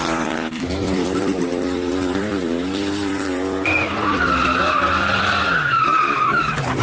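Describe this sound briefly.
Small rally car engines revving hard, a Fiat 126 among them, their pitch rising and falling through the gears.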